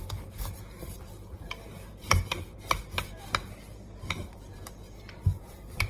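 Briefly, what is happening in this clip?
Wooden rolling pin rolling out a sheet of yeast dough on a kitchen counter, with irregular light knocks and clicks as the pin and hands move over the dough.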